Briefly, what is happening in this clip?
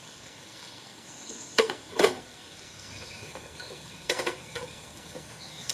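Clunks and knocks of a portable gas stove being handled and set down, with birds chirping.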